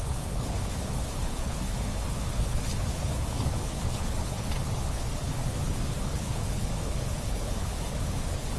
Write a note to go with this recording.
3 minute recording of my back garden recorded on a Yamaha Pocketrak